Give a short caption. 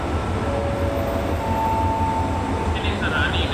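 Hitachi HID diesel-electric locomotive and its coaches rolling slowly alongside a platform: a steady rumble of engine and wheels on rail.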